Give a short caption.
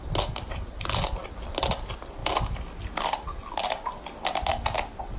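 Close-miked eating of spicy instant noodles with cheese.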